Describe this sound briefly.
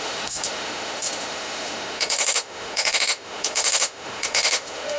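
Small hammer tapping on the old outer race of a Torrington needle bearing, driving the new bearing down into a cast-iron SM465 transmission case: many sharp metallic taps, some in quick runs.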